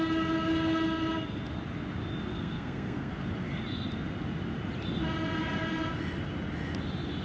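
A horn sounds twice: a long blast of about two and a half seconds, then a shorter one about five seconds in. Both play over a steady rumbling background noise.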